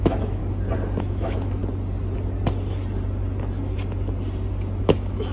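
Burpees on an asphalt court: a sharp slap or thud on the pavement about every two and a half seconds, three in all, over a steady low hum.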